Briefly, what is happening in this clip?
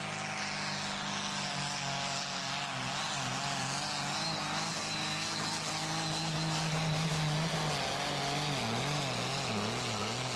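Turbocharged stock diesel engine of a 3.6-tonne Super Sport pulling tractor running under full load during a pull.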